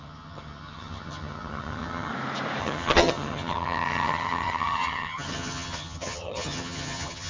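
A car approaches with building engine and road noise, a sharp bang just before halfway, then tyres squeal in a wavering screech. A heavy engine rumble follows and cuts off abruptly near the end.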